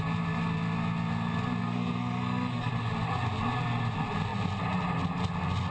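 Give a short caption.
Mini Miglia race car's A-series four-cylinder engine running hard at high revs, heard from inside the cockpit. Its pitch drops and climbs again several times.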